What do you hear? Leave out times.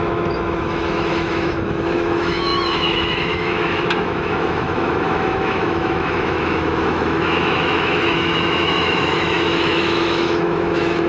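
Kobelco SK120 hydraulic excavator's diesel engine running steadily under load while it works its boom and bucket, a constant drone with a clear steady hum over it.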